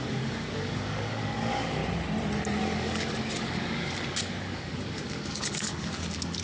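An engine running steadily, a low hum, with light scratchy clicks near the end as a rag wipes a petrol-wet motorcycle piston.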